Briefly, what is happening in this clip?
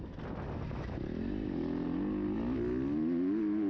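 Kawasaki KX250X's four-stroke single-cylinder engine, heard from on board while ridden on a dirt trail. It revs up and eases off over and over, with brief drops where the throttle is shut.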